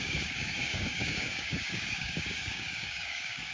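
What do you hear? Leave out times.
A big flock of little corellas screeching together in a dense, unbroken din.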